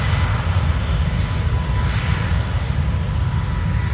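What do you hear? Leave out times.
Boeing 737 MAX 8's jet engines running at full takeoff power.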